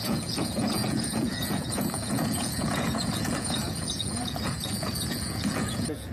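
Two-ox bullock cart moving across a field: irregular hoof steps of the oxen and the knocking and rattling of the wooden cart as it rolls over rough ground.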